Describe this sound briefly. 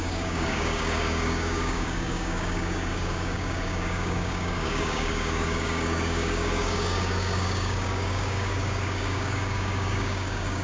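Massey Ferguson 6180 tractor's straight-piped six-cylinder diesel engine running steadily while driving, heard from inside the cab. The engine note changes pitch a few times.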